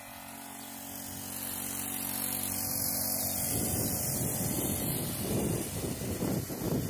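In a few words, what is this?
mini bike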